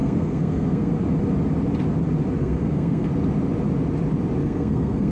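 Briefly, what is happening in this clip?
Steady cabin noise of a jet airliner in cruise, heard inside the cabin: an even, low rush of engine and airflow noise with no change throughout.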